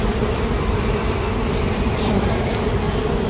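Honeybees on the frames of an opened hive buzzing in a steady, even hum.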